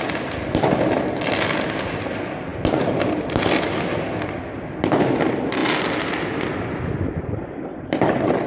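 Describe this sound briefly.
Fireworks bursting between high-rise apartment blocks.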